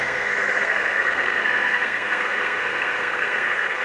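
Centre lathe switched on: the headstock drive cuts in suddenly a moment in and then runs steadily with an even hissing whir and a high whine.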